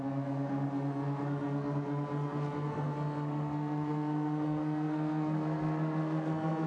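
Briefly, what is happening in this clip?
Car engine heard from inside the cabin, accelerating in fifth gear: one steady drone whose pitch climbs slowly and evenly.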